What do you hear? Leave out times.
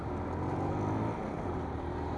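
Motorcycle engine idling at a stop.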